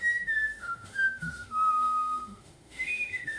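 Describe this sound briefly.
A child whistling a tune that wanders up and down in pitch, in three phrases, with a few sharp knocks of small plastic figures set down on a table.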